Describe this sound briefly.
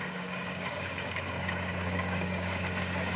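Kubota DC-70 rice combine harvester running as it cuts and threshes rice.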